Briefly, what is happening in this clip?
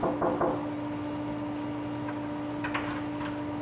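A few short knocks and clicks from a wooden door and its handle being handled.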